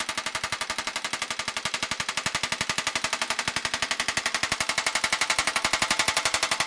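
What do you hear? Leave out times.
Bar-repair machine running with a steady motor hum and a thin whine.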